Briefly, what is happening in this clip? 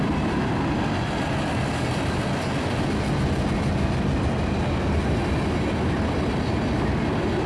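Freight train of tank cars and covered hoppers rolling past close by: a loud, steady rumble of steel wheels running on the rails.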